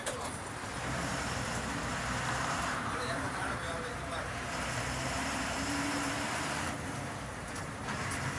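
A TNSTC bus's diesel engine running with road noise, heard from inside the cabin on the move. About halfway through, the engine note rises slightly.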